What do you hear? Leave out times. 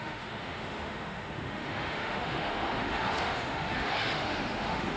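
Airbus A321 jet engines.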